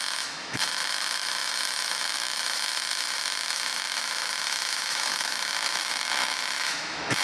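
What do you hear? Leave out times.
MIG welder arc crackling and hissing as steel is welded.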